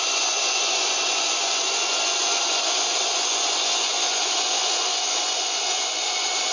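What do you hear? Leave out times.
Small homemade jet engine running steadily: a loud high-pitched turbine whine over a rushing hiss.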